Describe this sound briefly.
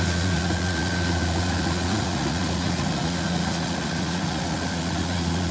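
Kubota rice combine harvester's diesel engine running steadily with a low drone.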